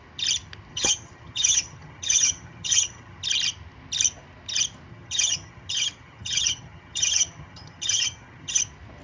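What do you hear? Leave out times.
Budgerigar begging calls during beak-to-beak regurgitation feeding.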